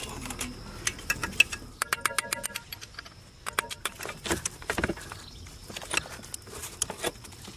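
Light metallic clicks, knocks and scrapes as the front CV axle's splined outer shaft is worked by hand out of the rusty steering knuckle and hub. About two seconds in there is a quick run of rapid clicks.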